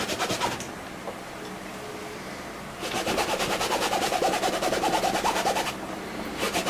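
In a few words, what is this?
finger rubbing canvas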